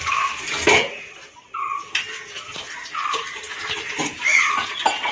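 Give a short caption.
Washing up with water at a kitchen counter: running or splashing water and steel pots being handled.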